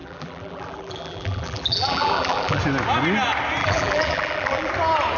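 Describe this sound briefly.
Basketball being bounced on a hardwood court in a large, echoing hall, with players' voices calling out and squeaks and knocks of play.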